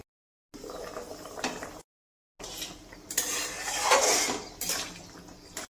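Cooking in a steel kadhai: a wooden spatula stirs the simmering taro-and-potato curry and scrapes the pan, with a few clinks. The sound comes in short stretches cut off abruptly by brief silences, the scraping loudest about three to four seconds in.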